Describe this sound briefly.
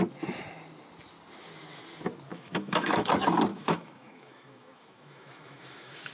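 Clattering knocks and rattles from handling on a boat's plastic swim platform and stern.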